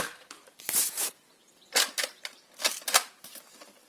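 Nerf blaster firing foam darts one after another: a string of about eight sharp snaps, irregularly spaced, with a quick cluster about a second in.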